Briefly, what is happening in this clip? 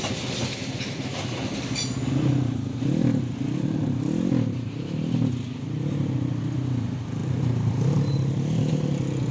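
Fully loaded coal wagons rolling past at a level crossing.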